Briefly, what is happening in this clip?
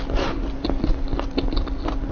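Close-miked eating of crumb-topped cream puffs: repeated crisp bites and crunches with softer chewing between, over a steady low hum.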